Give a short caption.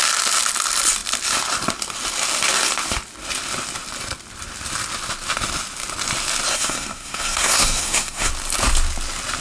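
Plastic bubble wrap crinkling and crackling as it is slit with a knife, torn open and pulled away from a box by hand, with a few dull thumps of handling.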